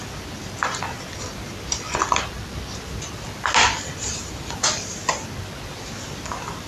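Scattered faint clicks and paper taps of hands unwinding the twine from the button-and-string closure of a paper scrapbook folio, with one sharper click about three and a half seconds in.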